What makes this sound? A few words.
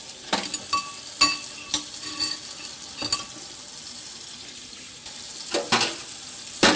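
sink tap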